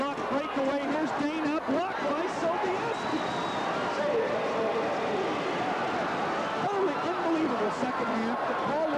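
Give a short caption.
Arena crowd: a steady din of many voices talking and calling at once.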